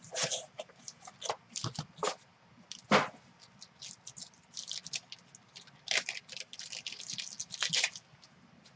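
Crinkling and tearing of a shiny black trading-card pack wrapper worked open by hand: irregular bursts of crackles, with one sharper, louder snap about three seconds in and a dense run of crinkling near the end.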